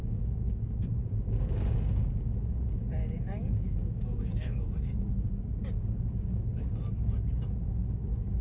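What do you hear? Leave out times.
Steady low road and engine rumble of a moving car, heard from inside the cabin.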